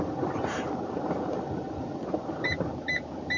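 Van engine running at low speed in the cab. From about two and a half seconds in, a parking-sensor beep repeats about two and a half times a second as the van is manoeuvred into a tight parking space, signalling an obstacle close by.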